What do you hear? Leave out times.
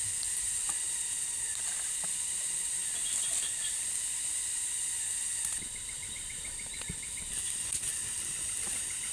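Steady high-pitched drone of tropical forest insects.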